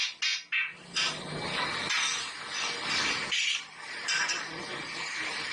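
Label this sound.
metal clanking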